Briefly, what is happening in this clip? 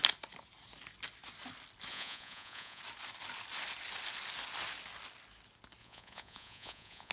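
Thin paper instruction leaflets rustling and crinkling as they are unfolded, turned and refolded by hand, in several bursts with quiet gaps between.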